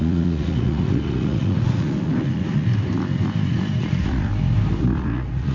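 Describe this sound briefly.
A pack of enduro dirt bikes accelerating hard, many engines revving up and down over one another as bike after bike passes close by.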